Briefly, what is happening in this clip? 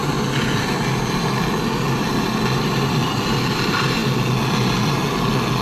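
Twin-tip brazing torch burning with a steady hiss as it heats a refrigerator compressor's copper suction stub, softening the pipe end so the suction line can be fitted.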